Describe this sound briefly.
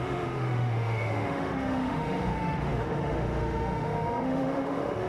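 LMP3 prototype's Nissan V8 engine at full racing load, heard from inside the cockpit: its pitch climbs steeply through each gear and drops back at every upshift, and falls away under braking and downshifts before climbing again out of the corners.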